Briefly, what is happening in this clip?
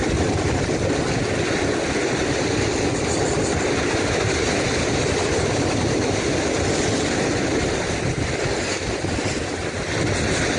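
Wind buffeting the microphone over the steady wash of sea surf against rocks.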